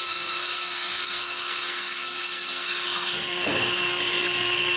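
SawStop table saw ripping a laminated wooden leg blank, pushed through the blade with a push stick: a steady motor-and-blade whine under the cut. About three and a half seconds in, the sound turns to a broader rush as the piece clears the blade.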